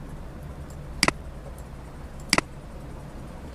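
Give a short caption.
Computer mouse clicking.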